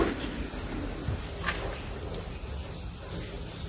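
Steady hiss of water spraying from a burst water-supply pipe that cannot be shut off, with a couple of faint clicks.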